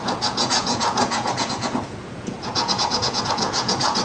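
A coin scratching the latex coating off a lottery scratch-off ticket in quick back-and-forth rasping strokes, several a second. It pauses briefly about two seconds in, then starts again.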